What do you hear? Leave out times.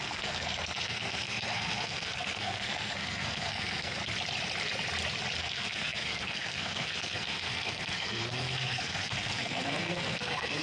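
Water trickling and splashing steadily into a garden koi pond, a continuous even wash flecked with many small drips.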